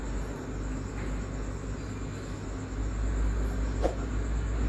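Steady low rumble of a lit gas stove burner under a lidded kadhai of masala cooking, growing a little louder in the second half.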